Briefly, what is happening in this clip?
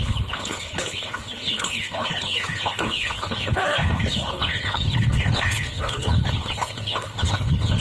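Domestic chickens clucking and calling, many short chirps and clucks throughout.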